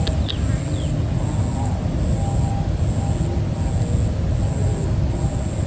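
An insect trilling high-pitched in repeated short stretches, about one a second, over a low outdoor rumble. Two small sharp clicks sound about half a second in.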